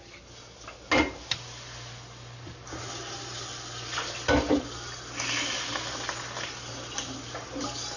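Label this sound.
water tap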